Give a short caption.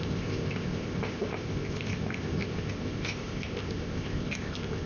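A cat chewing and lapping soft raw food from a plate: many small wet clicks and smacks, over the steady low hum of a washer and dryer running.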